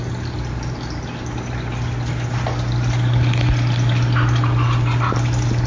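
Aquarium filter and pump running: water trickling and dripping over a steady low motor hum.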